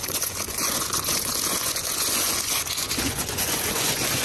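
Packaging crinkling and rustling as it is handled, a dense run of small crackles without pause.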